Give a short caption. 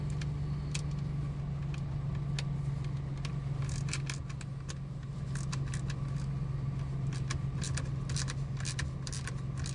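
1990 Chevy truck engine idling, a steady low hum; it runs a little rough, missing. On top, a socket-wrench ratchet clicks in irregular runs while the ignition lock's threaded retaining pin is turned in, with light metal clinks.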